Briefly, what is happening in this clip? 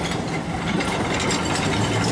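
Vintage electric tram rolling slowly past at close range with a steady rumble.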